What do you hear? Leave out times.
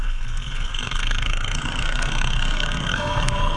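Dirt bike engine revving up and down as the rider accelerates and brakes along a dirt track, with wind rumble on the bike-mounted microphone.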